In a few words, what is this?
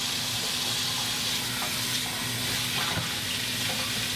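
running water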